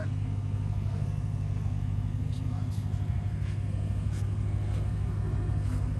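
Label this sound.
car engine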